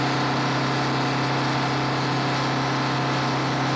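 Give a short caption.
Turboprop engines of a C-130 transport running on the ground: a steady drone with layered engine tones.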